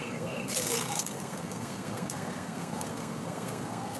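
Gloved hands digging and pressing damp soil to plant onions: faint scraping and patting, with a crisp scratch about a second in.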